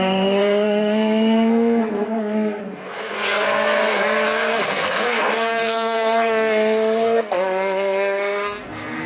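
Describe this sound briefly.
Peugeot 208 R2 rally car's naturally aspirated four-cylinder engine revving hard, its pitch climbing and dropping through gear changes and lifts.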